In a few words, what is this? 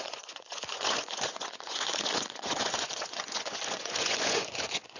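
plastic packaging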